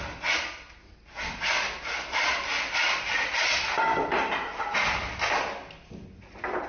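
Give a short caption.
Pine brandering battens being handled.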